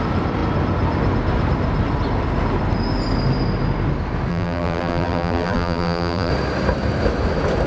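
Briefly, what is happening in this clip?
Electric city trams passing through a busy street intersection, their steel wheels rumbling and knocking over the rail joints, with road traffic alongside.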